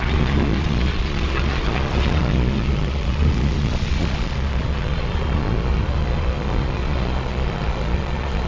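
A McCormick X7.624 tractor's 6.7-litre six-cylinder diesel running steadily under load while pulling a Pöttinger five-furrow reversible plough through the soil.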